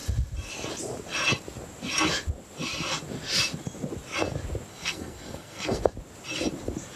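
Steel valve rod being turned by hand to screw it onto its threaded rod at the steam chest, making a string of short scraping rasps, about one every three quarters of a second.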